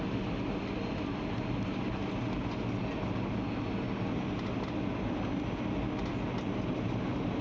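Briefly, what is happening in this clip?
Steady cabin noise of a Boeing 737-800 on approach: its CFM56 turbofans and rushing air heard from inside the passenger cabin, even and unchanging.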